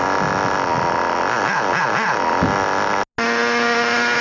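HSP Camper 1/8 buggy's SH .18 nitro engine running steadily during break-in, just after being restarted on the glow igniter. The sound breaks off briefly about three seconds in, then the engine runs on at a steady pitch.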